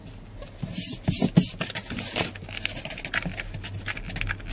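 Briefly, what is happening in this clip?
Blade slicing through cardboard in irregular strokes, with cut cardboard strips scraping and rubbing as they are pulled apart and handled.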